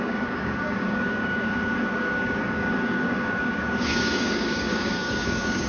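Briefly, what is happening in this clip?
A Hakone Tozan Railway Moha 2 electric railcar standing at the platform, its onboard equipment giving a steady whine.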